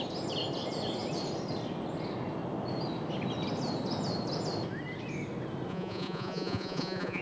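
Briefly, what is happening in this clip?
Songbirds singing in repeated bursts of high, quick notes.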